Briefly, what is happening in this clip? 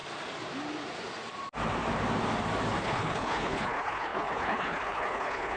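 Street traffic noise.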